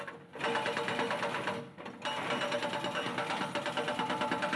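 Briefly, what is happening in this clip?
Hydraulic breaker hammer on a Cat excavator pounding boulders, a rapid hammering in bursts with short stops between them.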